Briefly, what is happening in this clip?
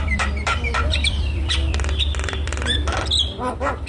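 Javan myna singing: quick runs of clicking, chattering notes mixed with whistles, in several bouts with short pauses between them.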